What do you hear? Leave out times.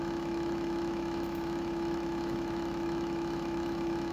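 Small DC motor spinning a disc, its speed set by a PLC analog output, humming steadily.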